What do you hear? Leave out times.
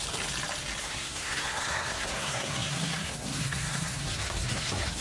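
Water spraying from a garden hose in a steady hissing stream, splashing as it lands.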